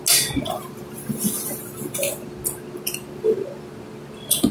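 Close-up chewing and wet mouth sounds of a person eating oxtail: sticky smacks and lip clicks, with a sharp click just after the start and another near the end.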